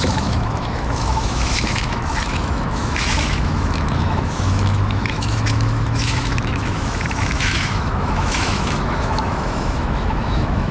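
A push broom's bristles scraping across asphalt, sweeping crash debris in repeated strokes about every half second to a second, over a low steady engine hum.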